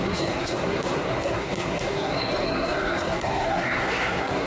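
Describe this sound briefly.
Grooming scissors snipping repeatedly around a Yorkshire terrier's muzzle, while the small dog gives short yips.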